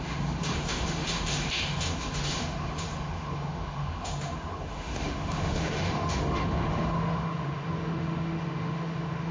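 Schindler 330A hydraulic elevator car in motion, heard from inside the glass cab: a steady low hum with a high steady whine above it. The cab rattles and clicks through the first three seconds and again around five seconds. The sound swells around six seconds, and the low rumble drops away about seven seconds in.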